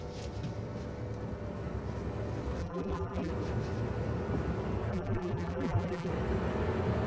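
A steady rumbling drone with faint held tones, slowly growing louder.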